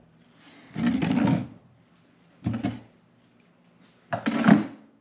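A small flux-core welder being turned and shifted on a work surface: three scraping handling noises, the last one the loudest.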